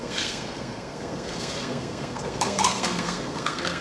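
Light clinks and rustles of small objects being handled, in a few short bursts, the clearest about three seconds in.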